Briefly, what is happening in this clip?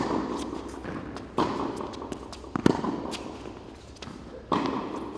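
Tennis ball struck back and forth by racquets during a rally, with bounces on the hard court.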